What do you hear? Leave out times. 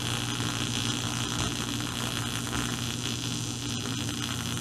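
AC TIG welding arc on aluminum buzzing steadily with a hiss.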